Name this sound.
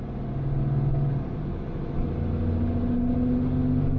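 vehicle engine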